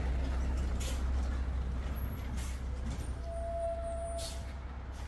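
Road traffic: a heavy vehicle passing close by, its low engine rumble swelling about half a second in and fading away near the end, with a short high tone about three and a half seconds in.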